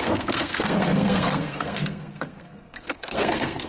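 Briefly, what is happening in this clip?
Roof demolition by hand: old wooden roof framing cracking and breaking, with debris clattering, in two long stretches of dense irregular cracks and scattered single knocks between them.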